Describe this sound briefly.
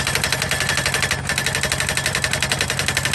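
Homemade hydraulic post-driving hammer pounding a steel fence post with rapid repeated blows, powered by a D15 single-cylinder diesel engine running underneath.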